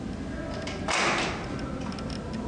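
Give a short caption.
A few sharp knocks over a low steady room hum.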